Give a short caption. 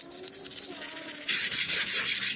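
Small wire brush scrubbing wet, rust-crusted pressed-steel toy Jeep body parts in a tub of water, in repeated scraping strokes with short pauses. Before that, faint rubbing and clicking of hands on the rusty metal.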